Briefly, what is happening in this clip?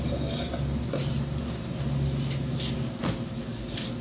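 Metal parts of a pump's mechanical seal clinking and knocking as they are handled and fitted on a workbench.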